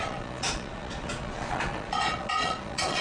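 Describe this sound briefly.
Metal tongs and a serving spoon clinking and scraping against a frying pan and ceramic plates as pasta is served out. The clinks come in several quick runs, some with a brief metallic ring.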